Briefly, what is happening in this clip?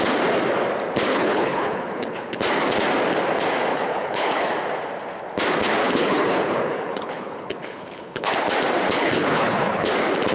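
Lucky Fireworks FD2038 'All Mine' 100-shot 16 mm salute cake firing.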